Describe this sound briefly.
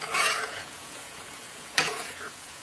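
A large metal spoon scraping and stirring rice in a metal pot.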